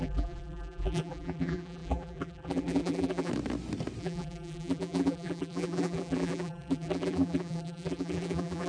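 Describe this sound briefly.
Fireworks bursting and crackling in rapid succession over a steady low rumble.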